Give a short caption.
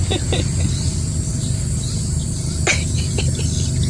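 Steady chirring of crickets and other insects.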